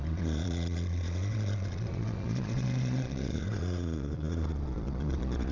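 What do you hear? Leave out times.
Motorcycle engine pulling away.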